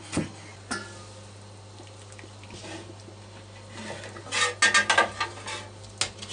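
A few knife chops on a wooden cutting board near the start, then metal tongs clanking and scraping against a cast-iron cauldron and its metal lid while boiled pork trotters are lifted out, a ringing metallic clatter about four and a half seconds in.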